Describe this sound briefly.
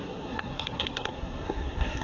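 Wind buffeting the microphone in a steady low rumble.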